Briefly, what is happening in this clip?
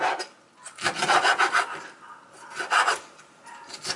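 Kitchen knife chopping kimchi on a wooden cutting board.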